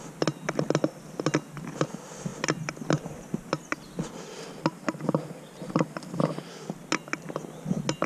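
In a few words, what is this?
footsteps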